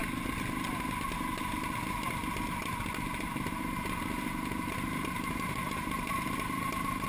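Trials motorcycle engine idling steadily at an even pitch, with a scatter of small clicks over it.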